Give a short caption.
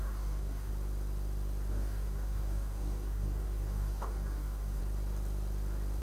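Steady low electrical mains hum picked up by the recording, unchanging throughout.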